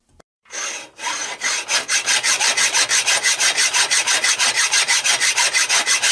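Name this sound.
handsaw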